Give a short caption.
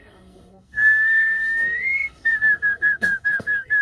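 A person whistling to call a litter of Rottweiler puppies: a rising note.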